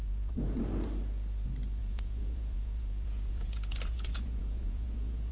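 A quick run of computer keyboard key clicks about three and a half seconds in, over a steady low hum, with a soft low thump near the start.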